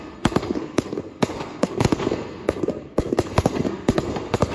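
Aerial fireworks going off in quick succession: sharp bangs about three or four a second as shots launch and burst, with crackling between them.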